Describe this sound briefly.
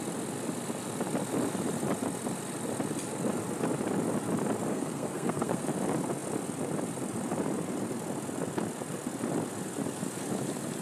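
Steady rush of wind and engine noise from a vehicle moving along a paved road.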